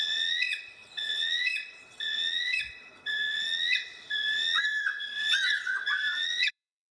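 Bald eagle calling: a series of high, whistled notes about once a second, breaking into faster chattering notes near the end before cutting off abruptly.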